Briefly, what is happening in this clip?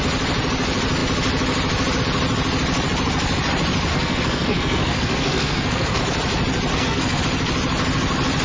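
Coconut-husk fibre decorticating machine running under load: a loud, steady, dense rattling din as it shreds husk into coir fibre, with a steady hum underneath.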